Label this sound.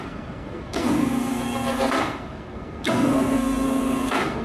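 hydraulic pump motor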